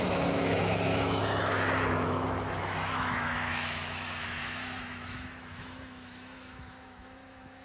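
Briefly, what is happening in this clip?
Off-road SUV engine running hard under load while it ploughs through deep snow.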